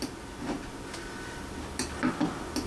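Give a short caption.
Irregular light clicks and taps from a computer mouse and keyboard.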